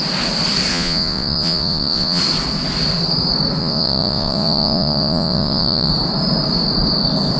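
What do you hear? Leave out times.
A steady, high-pitched insect trill runs unbroken over a low background hiss, with a few faint brief rustles now and then.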